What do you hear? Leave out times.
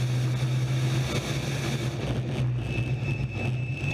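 Nissan Skyline R32 race car's RB straight-six heard from inside the cabin, running hard under load with its pitch climbing as it pulls through the gears.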